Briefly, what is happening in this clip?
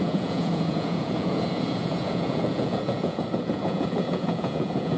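Container wagons of a long freight train, Koki 107 container flatcars, rolling past at speed: a loud, steady rumble with the wheels clacking over the rail joints in a rapid rhythm.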